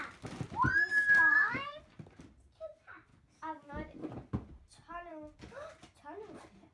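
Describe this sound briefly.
Young children's high-pitched voices.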